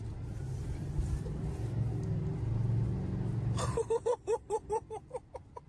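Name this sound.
diesel engine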